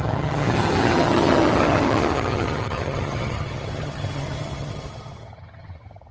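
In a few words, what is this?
helicopter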